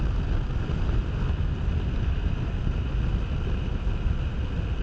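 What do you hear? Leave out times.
Wind rushing over a camera microphone on a moving motorcycle, steady and heavy, with the Kawasaki Ninja 500R's parallel-twin engine running at a steady cruise underneath, its pitch drifting slowly.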